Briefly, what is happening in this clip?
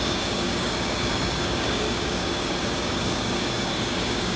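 Electric motor and centrifugal pump running steadily, a loud machinery drone with a low hum and a high steady whine.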